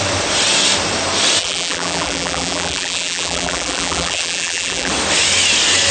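LEGO Technic eight-wheeled trial truck's electric drive motors and gearing whirring in short raspy bursts, about five in a row, each around half a second, as it crawls over rocks.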